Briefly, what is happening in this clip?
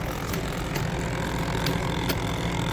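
Motor-driven machine of shafts, gears, roller chain and belts running steadily.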